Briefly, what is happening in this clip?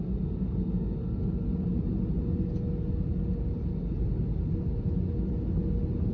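Jet airliner rolling on the ground, its engines and wheels making a steady low rumble heard from inside the cabin.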